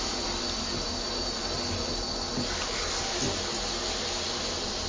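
Water spraying steadily from a handheld shower head into a bathtub.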